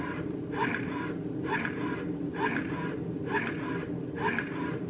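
Plug-in electric breast pump running: a steady motor hum with a rhythmic suction cycle repeating about once a second.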